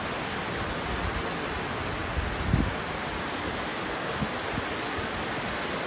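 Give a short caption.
Heavy rain pouring steadily onto trees and leafy shrubs, a dense even hiss. A few brief low thuds break through now and then.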